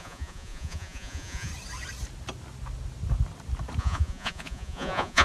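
Wind rumbling on the microphone, with faint scattered clicks and a quick run of sharper clicks and knocks near the end from handling rifle-cleaning gear: cleaning rod, brush and patch, at the bench.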